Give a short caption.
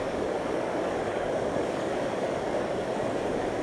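Flooded river rushing fast in a steady, even wash of water noise, with a few faint clicks.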